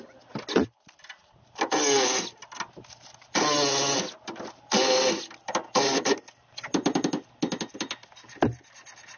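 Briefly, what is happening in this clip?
Hand tools and a cordless power tool working on a pickup truck's rear axle and brakes.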